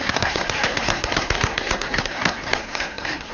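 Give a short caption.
Audience applauding.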